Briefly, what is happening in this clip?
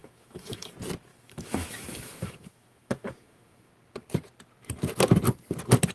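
Utility knife slitting the packing tape on a cardboard box, in short irregular scraping strokes with knocks and rustles from the cardboard being handled between them.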